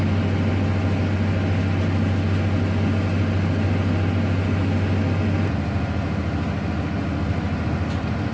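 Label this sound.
engine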